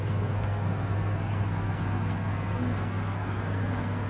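A steady low hum over an even hiss, like a running motor or appliance, with a few faint clicks.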